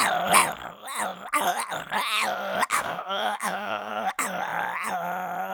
Sound effects > Animals
rabies dog
angry, rabies, dog, animal